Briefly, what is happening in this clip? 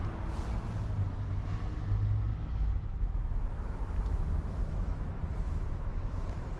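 Steady low rumble of road traffic, with a few faint knocks from handling.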